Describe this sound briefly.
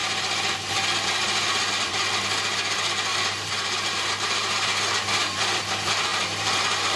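Milling machine running.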